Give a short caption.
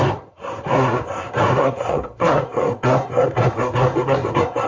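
Gyokucho Razor ryoba Japanese pull saw ripping a wooden board along the grain with its rip teeth, in quick rasping strokes.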